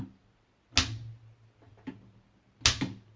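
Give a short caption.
1920s Oliver No.11 typewriter's mechanism clacking as it is worked by hand.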